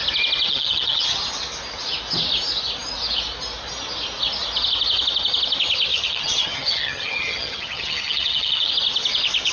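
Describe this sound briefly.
Small songbirds calling.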